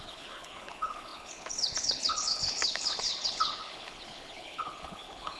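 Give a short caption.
Birds singing.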